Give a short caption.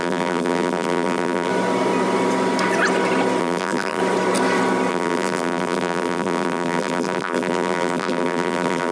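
A few short, sharp clicks and taps of metal parts being handled in a truck's engine bay.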